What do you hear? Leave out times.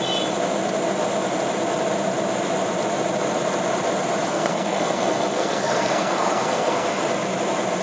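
Cicadas buzzing steadily in a high, constant drone.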